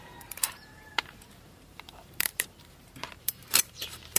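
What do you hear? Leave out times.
River crab shells and claws cracking and snapping as they are broken apart by hand.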